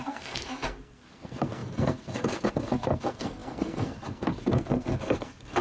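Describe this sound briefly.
A brush scrubbing the plastic of a washing machine's detergent drawer and its recess: quick scratchy strokes, broken by several abrupt cuts.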